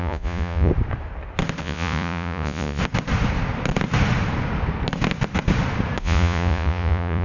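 Daytime aerial fireworks going off overhead: an uneven string of sharp bangs, some in quick clusters, over an echoing rumble. The loudest blasts come about half a second in and again near the end.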